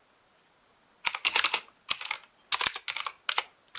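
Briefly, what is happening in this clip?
Mechanical keyboard typing.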